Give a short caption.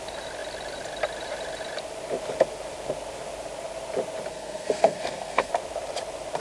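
Car engine idling steadily while the car stands still, heard from inside the cabin.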